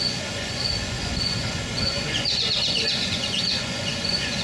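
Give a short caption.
Steady insect chirping.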